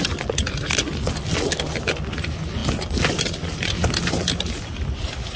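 Irregular metallic clinks and rattles of tower-climbing gear during a descent, over a steady low rumble of wind on the microphone.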